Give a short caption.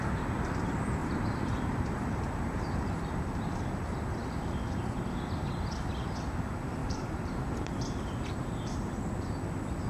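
Steady low rumble of background traffic.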